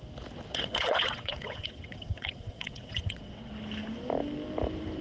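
A small fish dropped from the hand splashes into the water about half a second in, followed by a few light clicks and knocks of handling on the kayak. A low tone rises in pitch near the end.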